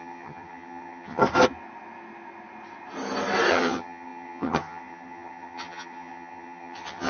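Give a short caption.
Scattered knocks, clicks and short scrapes of metal tools handled on a wooden workbench: a magnetic-base dial indicator being moved, set down and slid along an aluminium extrusion and its linear rail.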